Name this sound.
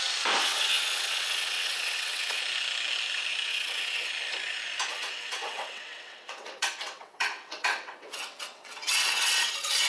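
angle grinder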